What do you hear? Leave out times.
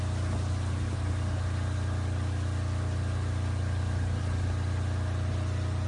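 An engine running steadily: a loud, unchanging low hum with even overtones.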